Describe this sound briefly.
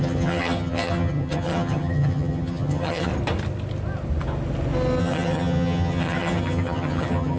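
Cat excavator's diesel engine running under load with hydraulic whine, heard from the cab, while its rock-breaking attachment strikes and crushes large stones in several bursts of hard knocks.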